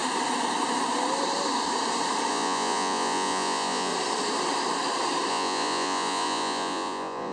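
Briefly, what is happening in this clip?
Airbus A350-900's Rolls-Royce Trent XWB turbofan engines running at taxi power: a steady jet noise with a high whine.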